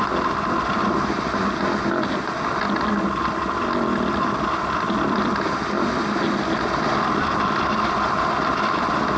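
Steady rushing wind noise from airflow over the microphone of a camera mounted on a hang glider in flight.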